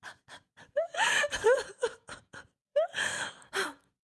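A woman laughing wordlessly: a few short breathy huffs, then two longer breathy bursts of laughter with gasping breaths.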